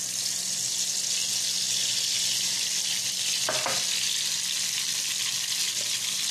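Blended shallot, garlic and tomato paste sizzling in hot oil in a small frying pan, a steady hiss of frying, with a short pitched squeak about three seconds in.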